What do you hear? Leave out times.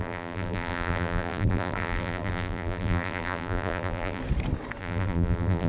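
Trek Marlin 6 hardtail mountain bike ridden fast down a dirt and gravel trail: a continuous tyre rumble over the ground, with the bike rattling and knocking over bumps and stones.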